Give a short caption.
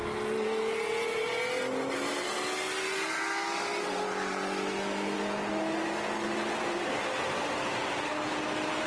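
High-performance cars at full throttle in a highway roll race, engine notes climbing in pitch and dropping back at each gear change.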